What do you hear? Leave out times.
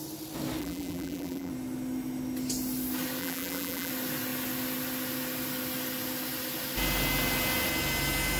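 PrintNC CNC router's spindle running with a steady whine while an end mill cuts 6061 aluminium under mist-coolant hiss; the tone of the cut shifts several times.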